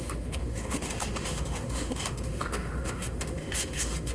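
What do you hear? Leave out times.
Cardstock paper being folded and handled by hand: scattered rustles, crinkles and small scratchy clicks, quiet throughout.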